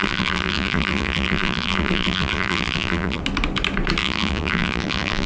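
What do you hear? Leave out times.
Mechanical keyboard with PBT keycaps (PBTFANS Deep Sea Predator) and no case foam being typed on.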